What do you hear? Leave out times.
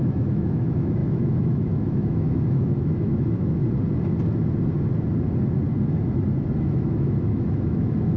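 Steady in-cabin drone of a Boeing 777-300ER in flight: the low roar of its GE90-115B engines and the airflow over the fuselage, heard from a window seat over the wing.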